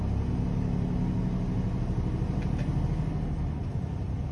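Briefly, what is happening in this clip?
Semi truck's diesel engine and road noise heard from inside the cab while driving on the highway: a steady low rumble whose engine note rises and falls a little, with a few faint clicks.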